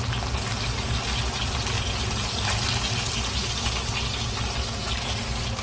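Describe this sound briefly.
Oil sizzling steadily under a whole crucian carp pan-frying in a wok, with scattered small crackles and a few sharper pops of spattering oil.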